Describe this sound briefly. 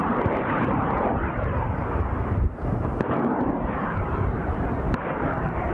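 Two loud bursts of gunfire from AH-64D Apache helicopters' 30 mm chain guns.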